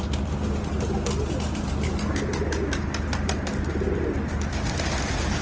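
Domestic pigeons cooing: several low coos one after another over a steady low hum.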